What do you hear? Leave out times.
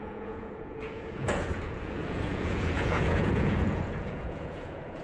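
Vagonmash 81-series metro car standing at a station.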